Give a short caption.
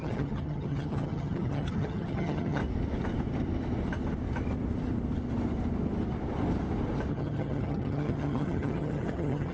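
Freight train boxcars rolling past close by: a steady rumble of steel wheels on rail, with clicking as the wheels pass over rail joints.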